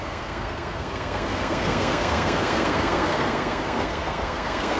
On the banks of the river, tide, yacht
Zoom H2n MS+XY
5 January 2017, 16:32